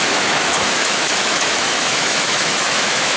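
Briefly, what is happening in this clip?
Heavy downpour of rain and hail, a dense steady hiss of water and ice hitting the ground and parked cars.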